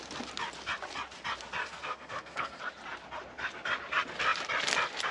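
A tracking dog panting quickly and rhythmically, about three to four breaths a second.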